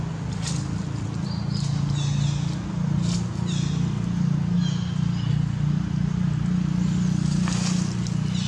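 A steady low hum throughout, with short high-pitched descending chirps recurring roughly once a second and a few brief clicks or rustles.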